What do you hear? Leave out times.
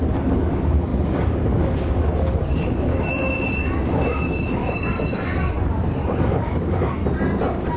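Former Toronto streetcar running on its track, heard from inside the car as a steady rumble of wheels and running gear.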